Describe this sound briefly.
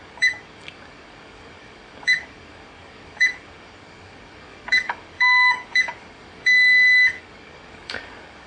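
IDS X64 alarm keypad beeping as its keys are pressed.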